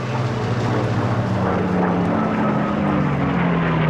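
Propeller-driven piston-engine fighter planes flying past, their engines running with a steady drone. About halfway through the pitch slides downward as they pass.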